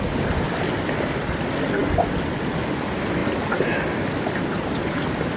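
River water rushing steadily, with small splashes and gurgles scattered through it and one slightly louder splash about two seconds in.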